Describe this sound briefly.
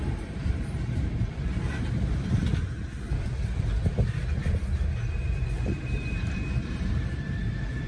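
Freight cars of a long mixed train, tank cars and boxcars, rolling past a grade crossing: a steady low rumble of wheels on rail, heard from inside a car.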